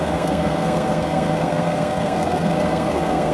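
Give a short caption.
Steady electrical hum with a faint hiss and a few held tones: the room tone of an indoor grow room, unchanging throughout.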